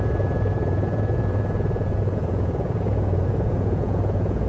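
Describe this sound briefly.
Helicopter turbine engine and rotor running steadily on the ground, heard from inside the cabin.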